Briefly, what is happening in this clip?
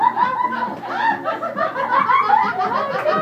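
A group of people laughing together, several voices overlapping.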